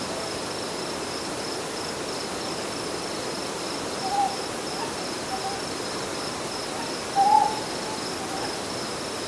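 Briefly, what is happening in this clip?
Ryukyu scops owl calling.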